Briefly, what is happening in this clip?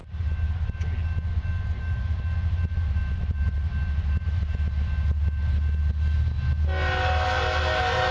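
Diesel freight locomotives (GE AC4400s) approaching with a deep, steady rumble.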